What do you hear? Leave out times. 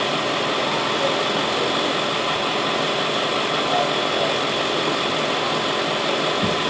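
An ambulance's engine idling steadily at close range, an even hum.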